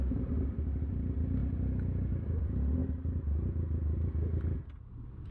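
Sport motorcycle engine running steadily at low revs as the rider slows and pulls over for a police stop; the sound drops in level about four and a half seconds in.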